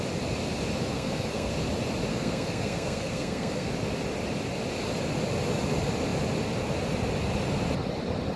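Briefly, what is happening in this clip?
Pacific Ocean surf breaking and washing up a sandy beach.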